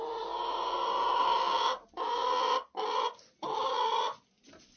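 Domestic hen squawking loudly close by: one long drawn-out squawk followed by three shorter ones.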